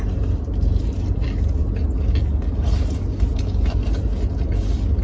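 Two people chewing bites of burger, with faint wet mouth sounds and small rustles over a steady low rumble in a car cabin.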